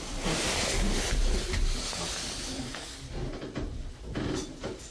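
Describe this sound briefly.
Rustling and handling noise on a hand-held phone's microphone.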